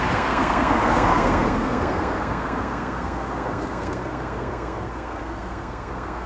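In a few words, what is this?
vehicle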